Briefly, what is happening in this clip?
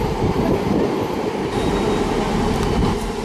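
Class 158 diesel multiple unit standing at a platform with its diesel engines idling, a steady drone.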